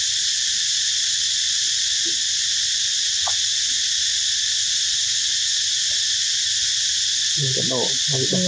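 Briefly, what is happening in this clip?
Steady, faint high-pitched drone of an insect chorus in the forest.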